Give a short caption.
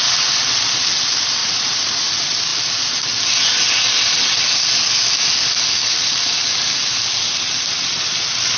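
Lamb chops sizzling as they sear in a hot cast-iron skillet: a steady frying hiss that flares up louder several times as more chops are laid into the pan.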